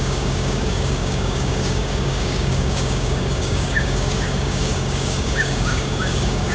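Steady low hum of distant city traffic heard from a high-rise balcony, with a few faint short chirps from a small animal in the second half.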